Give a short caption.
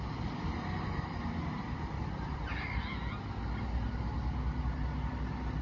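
Class 158 diesel multiple unit pulling away and approaching at low speed.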